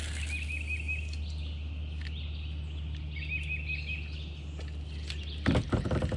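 A songbird repeating a short trilled phrase of several quick notes every few seconds, over a steady low hum. About five and a half seconds in, a brief burst of clattering knocks as a fishing rod and reel are handled in the plastic kayak.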